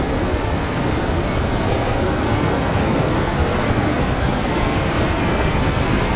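Ocean surf breaking: a steady, even rush of wave noise with no let-up. The highest hiss drops away just after the start.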